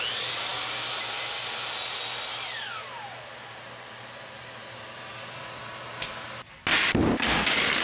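A sliding compound miter saw spins up with a rising whine and cuts small plywood drawer sides, then winds down with a falling whine, over the steady rushing hiss of dust extraction. Near the end comes a louder clatter of the small plywood pieces being handled on a bench.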